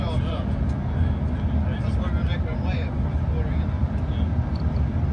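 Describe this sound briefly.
Steady cabin noise inside an Embraer ERJ 145 on approach: the drone of its rear-mounted Rolls-Royce AE3007 turbofans and airflow, with a steady low hum.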